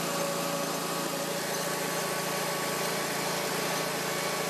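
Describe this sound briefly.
Exmark Lazer Z zero-turn mower's engine running steadily at an even speed as the mower is driven along a road.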